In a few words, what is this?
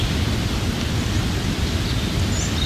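rain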